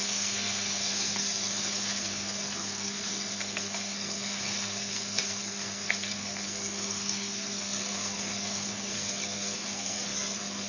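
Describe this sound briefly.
Needlefish frying in hot oil in a pan, a steady sizzle over a low steady hum.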